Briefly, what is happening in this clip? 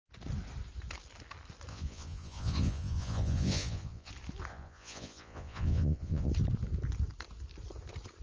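Footsteps crunching on a frosty gravel and stony hiking path, an irregular stream of steps.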